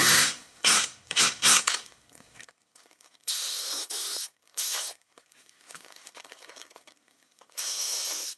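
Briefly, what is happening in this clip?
Cordless drill drilling into a hanging plastic feed bag packed with straw.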